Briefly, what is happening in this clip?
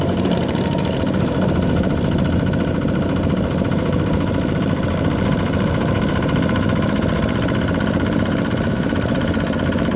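Two-wheel walking tractor's single-cylinder diesel engine running steadily as it pulls a loaded trailer through mud.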